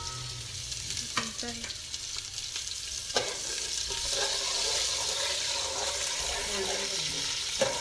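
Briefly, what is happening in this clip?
Sliced onions sizzling in hot oil in a metal pot as they are tipped in and stirred with a metal spoon. A few clanks of the spoon on the pot.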